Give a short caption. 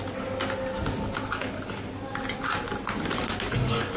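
Scattered light clicks and taps of a screwdriver and fingers working on a plastic electrical junction box and its conduit fittings.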